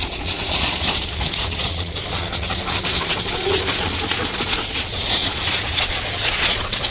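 Dry fallen leaves crunching and rustling under footsteps and the paws of running dogs, a dense run of small crackles.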